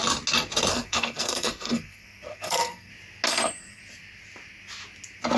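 Light metallic clicks and clinks at a bench drill press as a small hole in a G-scale track switch is countersunk: a quick irregular run of clicks for about two seconds, then a few single clicks, the sharpest about three and a half seconds in.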